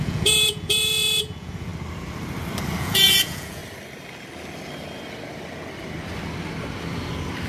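Aprilia SR 150 scooter's electric horn honked three times: two short beeps close together about half a second in, then a shorter one about two seconds later.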